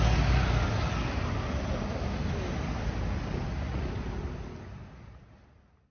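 Central London road traffic running steadily, then fading out to silence near the end.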